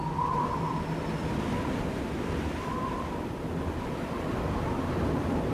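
Wind noise on the microphone of a camera carried on a paraglider in flight: a steady, rough rushing of air.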